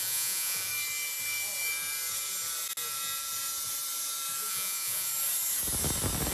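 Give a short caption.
DeWalt angle grinder with a flap disc grinding rusty steel: a steady motor whine over the hiss of the disc on the metal.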